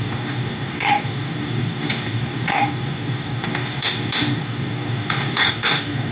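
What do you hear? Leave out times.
Metal parts of a hand plane being handled and set against one another: about eight short, sharp clinks that ring briefly, at uneven intervals.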